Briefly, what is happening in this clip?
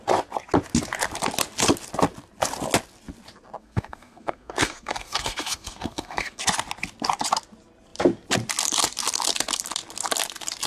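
A hockey card box and its inner pack being torn open by hand.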